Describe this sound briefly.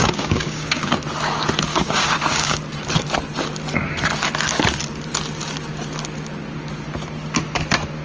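Foil-wrapped Donruss football card packs crinkling and rustling as they are handled and stacked, with several sharp taps of packs and cardboard against the table.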